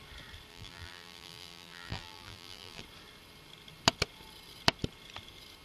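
Computer mouse clicking: six short, sharp clicks, coming in two quick pairs in the second half.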